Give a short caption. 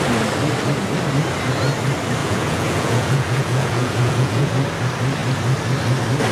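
Powerboat engines running over a steady noise of waves and wind.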